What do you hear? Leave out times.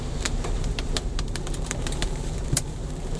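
Inside a car driving in rain, heard through a dashcam's built-in microphone: a steady low road and engine rumble with many raindrops ticking on the roof and windshield.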